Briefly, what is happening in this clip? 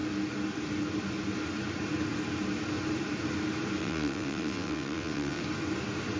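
Noisy kitchen range-hood exhaust fan running with a steady hum. Under it, the faint sizzle of corned beef and onions frying in a pan as a wooden spoon stirs them.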